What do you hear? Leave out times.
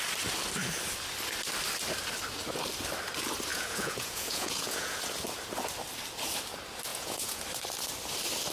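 Footsteps pushing through dense ferns and brush, leaves and branches swishing against clothing and the camera, with many small twig cracks.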